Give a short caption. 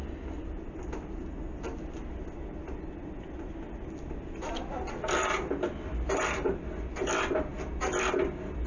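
Irregular metallic knocks and clanks of tools and gloved hands working on an electric motor's mounting while the drive belts are tensioned.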